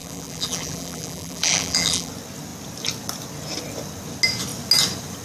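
Cutlery clinking against a dish during a meal: four sharp clinks with a short ring, the loudest about one and a half seconds in and about four and a half seconds in.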